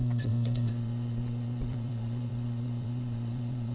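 Steady electrical hum of a neon sign, with a few crackling clicks in the first second.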